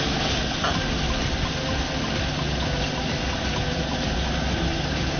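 Cabbage and smoked-fish sauce sizzling and steaming in a pot on the stove: a steady hiss with a low rumble underneath and one faint click about half a second in.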